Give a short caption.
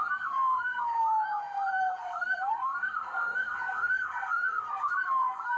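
Two emergency-vehicle sirens sounding at once.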